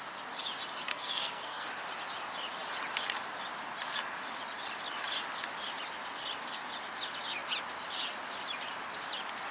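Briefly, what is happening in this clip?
A flock of small birds, Eurasian tree sparrows among them, chirping.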